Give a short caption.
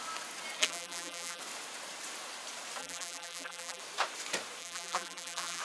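Steady outdoor hiss of a city street with a few scattered sharp taps.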